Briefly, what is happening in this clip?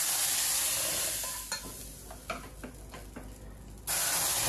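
Hot tadka (spiced tempering oil) sizzling as it meets the sambar.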